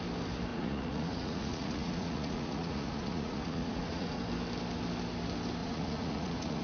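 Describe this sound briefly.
Sliced onions sizzling in a hot stainless-steel wok while a silicone spatula stirs them, over a steady low hum.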